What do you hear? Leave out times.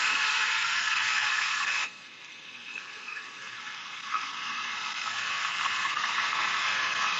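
NutriBullet Pro 900-watt personal blender running, its motor whining steadily as it blends fruit and beets into a smoothie.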